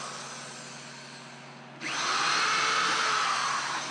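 Electric drill pre-drilling a screw hole through a wooden handle cleat into a hive box. The motor fades for the first two seconds, then is triggered hard again about two seconds in and runs loud and steady while it bores into the wood.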